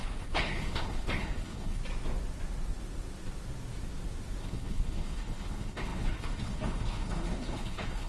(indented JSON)
{
  "title": "budapest, trafo, theatre hall",
  "date": "2011-03-11 14:45:00",
  "description": "inside the theatre hall of the cultural venue rafo- technical setup of a play - hungarian technicians talking\ninternational city scapes - social ambiences, art spaces and topographic field recordings",
  "latitude": "47.48",
  "longitude": "19.07",
  "altitude": "108",
  "timezone": "Europe/Budapest"
}